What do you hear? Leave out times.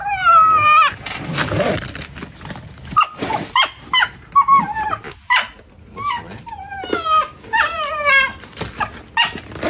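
A Shiba Inu screaming: a run of short, wavering high-pitched cries and yelps with breathy huffs between, while she mouths and licks at a hand. Her owners take it for distress and protest at their suitcase packing.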